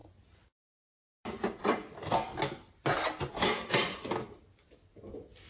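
Hard clicks, knocks and clatter as a house-shaped metal pencil box is handled and its lid worked, loudest for about three seconds, then fainter clicks near the end as a lip gloss tube is handled.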